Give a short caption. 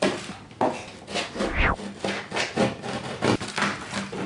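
Cardboard being cut with scissors and handled on a wooden workbench: irregular snips, scrapes and rustles.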